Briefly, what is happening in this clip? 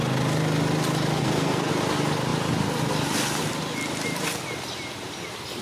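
A motor vehicle's engine passing by.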